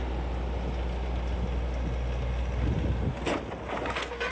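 Branson 3020 compact tractor's diesel engine running steadily with a low rumble while its front loader holds a load. A few knocks and creaks come through about three and a half to four and a half seconds in.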